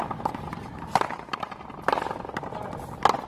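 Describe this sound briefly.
A ball being struck by paddles and smacking off a wall in a rally: irregular sharp knocks.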